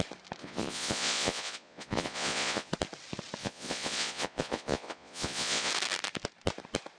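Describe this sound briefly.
Aerial fireworks bursting into white crackling stars: sharp pops over dense crackle.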